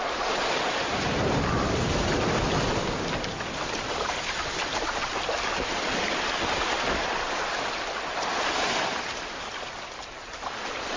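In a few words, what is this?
surf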